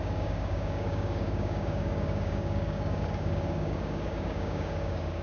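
A boat's inboard engine runs steadily, heard from inside the wheelhouse as a low, even drone while the boat creeps along at low speed.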